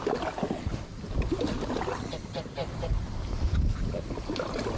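Ducks or geese calling in a string of short, irregular honking notes, with low rumbling noise now and then.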